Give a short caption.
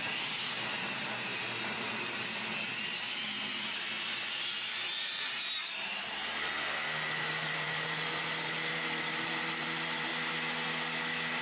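Old benchtop table saw ripping a weathered driftwood log, the blade cutting with a loud, steady sawing noise.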